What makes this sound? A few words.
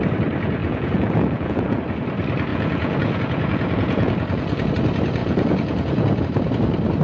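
boat engine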